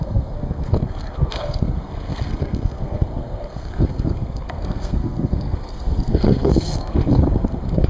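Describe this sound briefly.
Wind buffeting the microphone.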